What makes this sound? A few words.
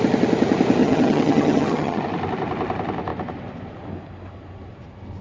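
minigun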